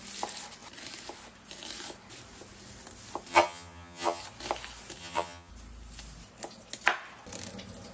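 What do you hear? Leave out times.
Kitchen knife cutting an onion and a carrot on a bamboo cutting board.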